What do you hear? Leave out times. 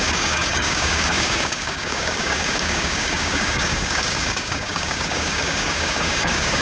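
The small 15-inch-gauge steam locomotive 'The Bug' running on the line, heard up close from its own injector pipe: a steady rumble and clatter of the running gear and track.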